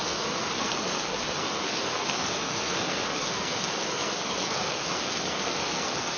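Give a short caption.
Heavy rain falling in a steady, dense downpour.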